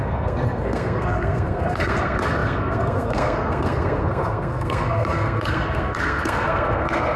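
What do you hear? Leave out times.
Pickleball paddles striking the ball.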